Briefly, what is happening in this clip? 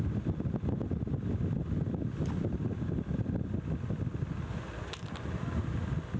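Loud, steady low rumble of moving air buffeting the phone's microphone, fluttering unevenly, with a couple of faint clicks.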